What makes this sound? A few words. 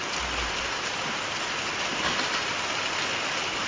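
hiss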